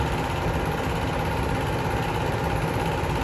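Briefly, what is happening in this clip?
Home-movie film projector running: a steady mechanical whir with one constant tone through it, unchanging throughout.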